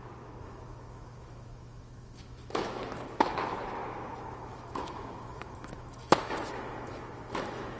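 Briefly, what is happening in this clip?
A tennis rally on an indoor hard court.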